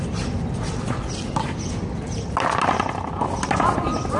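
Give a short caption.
A paddleball rally.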